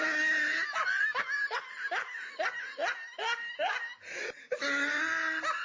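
A person laughing hard: a long run of short, high-pitched laughs, a few a second, with a brief pause about four and a half seconds in.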